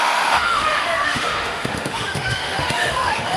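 A basketball is dribbled on a hardwood court, its bounces sounding over steady arena crowd noise.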